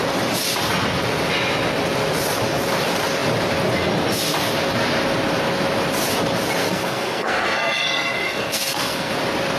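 Core veneer composer running: steady clattering machine noise with a short hiss-like burst about every two seconds. About two-thirds of the way in, a brief squeal with several tones sounds over it.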